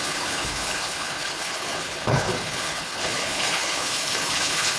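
Ragù of tomato and meat sizzling steadily in a steel pot on a gas burner as it is stirred. There is one sharp knock about two seconds in, and a lighter one a second later.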